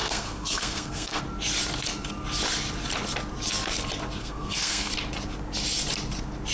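Pages of a textbook being turned one after another, a rustle of paper about every half second.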